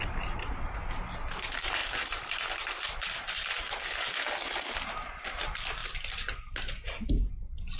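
Foil wrapper of a 2022 Topps Series 1 jumbo pack being torn open and crinkled, a dense crackle for a few seconds. Then a run of separate light clicks as the stack of cards is thumbed through.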